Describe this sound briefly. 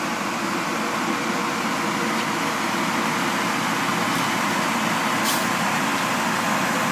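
Newly installed Dometic Duo-Therm rooftop RV air conditioner running, its fan blowing a steady rush of air out of the ceiling vents, with a faint steady tone under it.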